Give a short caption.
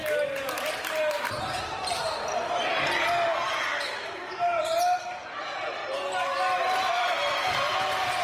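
Live basketball game sound in an echoing school gym: many voices from the crowd and bench shouting over a basketball bouncing on the hardwood floor.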